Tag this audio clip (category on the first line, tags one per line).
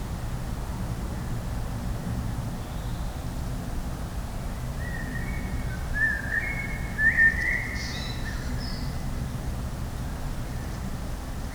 Soundscapes > Nature
alice-holt-forest
weather-data
modified-soundscape
field-recording
raspberry-pi
data-to-sound
soundscape
artistic-intervention
Dendrophone
nature
sound-installation
natural-soundscape
phenological-recording